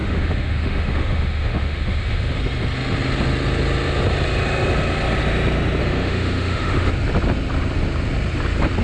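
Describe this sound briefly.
Honda NC750X parallel-twin motorcycle engine running at road speed, a steady low drone, with wind rushing over the microphone.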